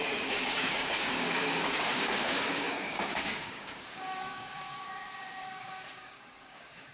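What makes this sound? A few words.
train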